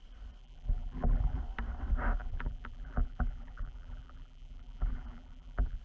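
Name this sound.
water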